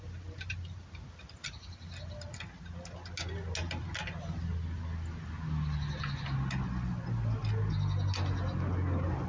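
Sharp metallic clicks of a ratchet wrench being worked on a car's wheel, coming irregularly with a cluster about three to four seconds in, over a low steady hum.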